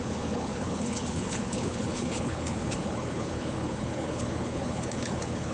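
Steady whir of a room fan, with a few faint, sharp ticks between about a half and two and a half seconds in and again near the end.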